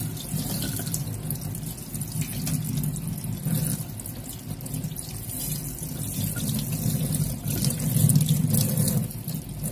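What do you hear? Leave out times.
Tap water running into a stainless steel sink while raw chicken pieces are rinsed and rubbed by hand under it. Steady running water with scattered splashes and small knocks.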